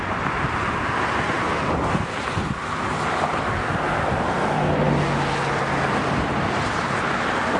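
CSX double-stack intermodal freight train rolling by: a steady noise of wheels on rail, mixed with wind on the microphone.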